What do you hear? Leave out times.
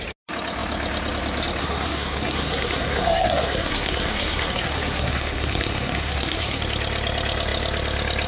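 International B275's four-cylinder diesel engine idling steadily.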